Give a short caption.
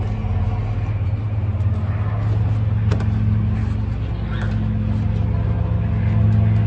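Steady low mechanical hum with a few held pitches, like a motor running nearby, under scattered light clicks and rustles of molded car carpet being pressed down and cut by hand.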